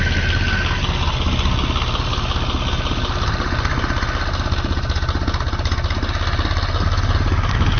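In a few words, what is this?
tractor engine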